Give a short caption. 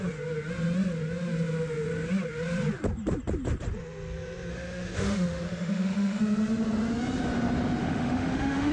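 The brushless motors and propellers of a 5-inch FPV quadcopter (iFlight Nazgul Evoque F5) buzzing, the pitch rising and falling constantly with the throttle.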